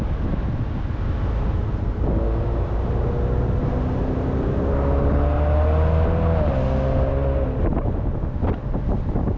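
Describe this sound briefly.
Car engine accelerating and easing off along a winding road.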